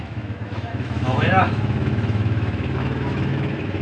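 A small engine running steadily at idle, with a brief voice about one and a half seconds in.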